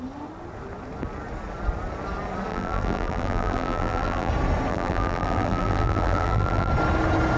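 Rear hub motor of a 750 W fat-tyre e-bike accelerating from a near stop, its whine rising in pitch as speed climbs. Wind and tyre rush grow louder with speed. A single sharp click comes about half a second in.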